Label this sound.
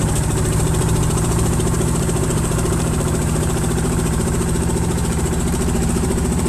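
boat engine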